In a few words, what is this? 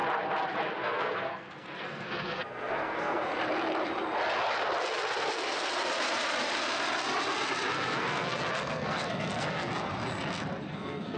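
jet engine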